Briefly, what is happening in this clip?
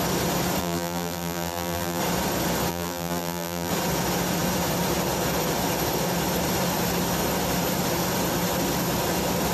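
Kaeser AS 31 25 hp rotary screw air compressor running with a loud, steady drone and a deep hum.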